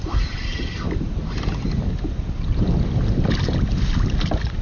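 Wind buffeting the microphone over water around a kayak, with a few sharp splashes about three and a half to four and a half seconds in as a hooked fish is brought to the surface beside the hull.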